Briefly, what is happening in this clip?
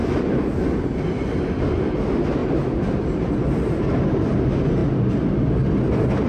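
Kawasaki R142A subway train standing at the station platform with its doors open, giving off a steady rumble and hum.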